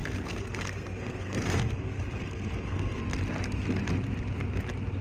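Heavy rain crackling and ticking against the side window of a Toei 5500-series train, over the steady low rumble of the train running.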